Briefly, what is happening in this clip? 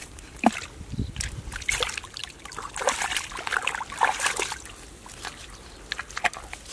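Hands digging and scooping through wet mud and shallow muddy water: irregular sloshing and small splashes, with water trickling back.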